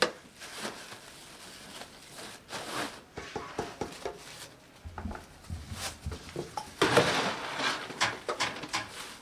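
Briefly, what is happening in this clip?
Thin plastic shopping bag crinkling and rustling as crunchy fried gathiya (nimko) is scooped into it from a metal tub and the filled bag is pressed and handled, with irregular crackles and knocks.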